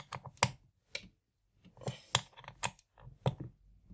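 Allen key clicking against the bolts of a two-bolt Shimano SPD cleat as they are tightened down: a run of irregular sharp clicks in small clusters.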